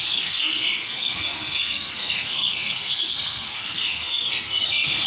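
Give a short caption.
A dense chorus of many birds chirping and twittering nonstop in the trees, loud and unbroken.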